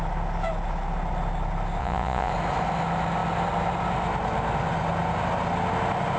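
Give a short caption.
Diesel engine of a 2008 Pierce Arrow XT fire engine pumper running steadily as the truck rolls slowly, heard from inside the cab.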